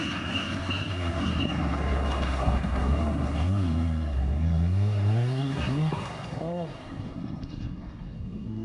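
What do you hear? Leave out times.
Several Mitsubishi Lancer Evolution rally cars in turn, their turbocharged four-cylinder engines revving up and dropping again and again through the gear changes as they are driven hard, with tyre noise on loose surface and asphalt.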